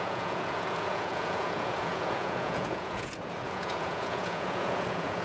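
Heavy rain falling on a moving car's roof and windshield, with tyres running on a wet road, heard from inside the cabin: a steady, even hiss.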